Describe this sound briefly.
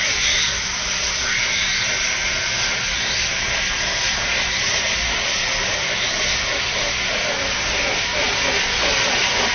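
1/6-scale FMS Jimny LJ1 RC crawler driving over a dirt trail: its electric motor and gears whine steadily under a hiss of tyres on dirt and leaves.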